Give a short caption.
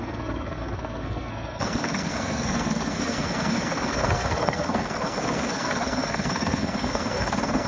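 Erickson Air-Crane (Sikorsky S-64 Skycrane) twin-turbine heavy-lift helicopter hovering with a slung load: steady rotor and turbine noise with several held tones.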